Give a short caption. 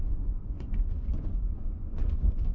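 Car driving slowly, heard from inside the cabin: a steady low rumble of engine and tyres on the road.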